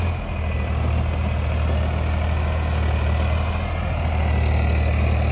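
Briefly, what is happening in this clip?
Diesel tractor engines running steadily under load, hauling a trolley piled with sugarcane.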